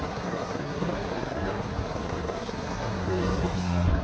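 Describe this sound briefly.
Steady rain falling on a flooded gutter while water drains into a curb-inlet grate, with a low rumble of wind on the microphone.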